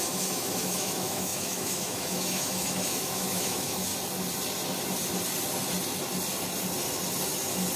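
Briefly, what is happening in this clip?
High-speed laser cutter at work, its head darting about to cut a pattern of small shapes into paper: a steady hissing hum with a fast, fluttering mechanical texture from the machine's motion system and fans.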